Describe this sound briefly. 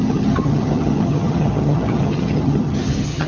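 Narrow-gauge steam locomotive working, its exhaust beats mixed with steam hissing.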